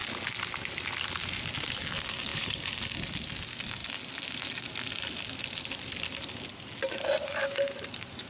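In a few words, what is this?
frying food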